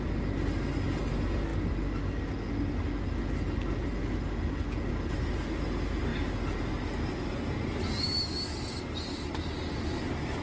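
Truck cab interior noise while driving: a steady low engine and road rumble, with a short hiss about eight seconds in.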